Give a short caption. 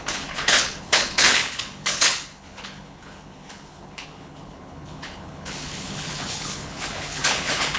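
Irregular scraping, rubbing and knocking from hands working on a sliding glass door and its frame.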